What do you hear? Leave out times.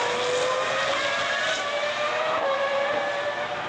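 2003-season Formula 1 V10 engines at high revs, several cars in turn accelerating through the gears: rising wails, each broken by quick upshifts that drop the pitch before it climbs again.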